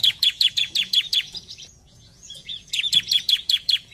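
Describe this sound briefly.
Bar-winged prinia (ciblek) singing.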